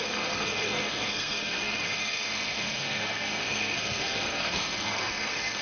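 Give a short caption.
McDonnell Douglas MD-83's rear-mounted Pratt & Whitney JT8D jet engines running at taxi power as the airliner rolls slowly past: a steady rush of engine noise with a high whine.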